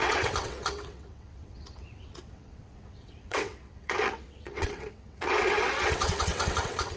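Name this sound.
mower engine starter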